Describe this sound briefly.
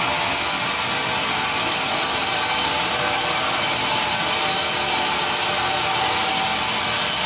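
Vertical band sawmill blade ripping lengthwise through a pine beam as the log carriage feeds it along, a steady hissing saw noise.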